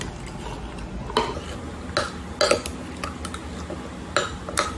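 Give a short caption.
Metal spoon clinking against a drinking glass while stirring thick blueberry yogurt.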